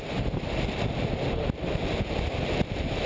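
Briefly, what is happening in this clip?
RC airplane in flight: its motor and propeller running steadily, heard through the onboard camera with wind rushing over the microphone, a dense, unbroken noise.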